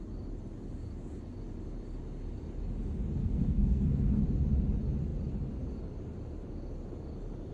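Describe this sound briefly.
Car engine and road noise heard from inside the cabin as a steady low rumble.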